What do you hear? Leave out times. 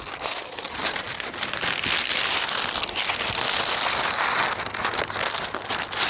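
White plastic release film crinkling and tearing as it is peeled off the adhesive back of a flexible thin-film solar laminate. The crackling is continuous.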